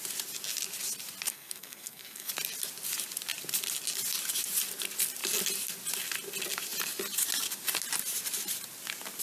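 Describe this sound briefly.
Origami paper crinkling and crackling as a partly folded crane model is handled and creased by hand.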